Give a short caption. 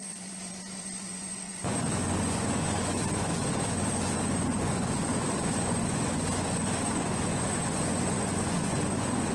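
UH-1Y Venom helicopter running on deck: its twin turboshaft engines whine steadily while the main rotor beats.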